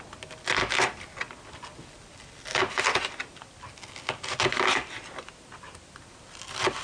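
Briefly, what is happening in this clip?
Kitchen knife slicing red onion into slivers on a plastic cutting board.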